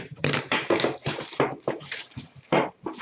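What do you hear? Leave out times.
Hands handling a metal Upper Deck hockey card tin: a quick run of clicks, taps and rustling scrapes as it is lifted and worked at the lid.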